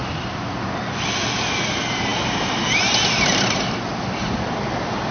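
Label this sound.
power drill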